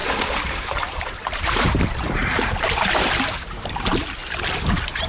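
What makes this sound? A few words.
fish splashing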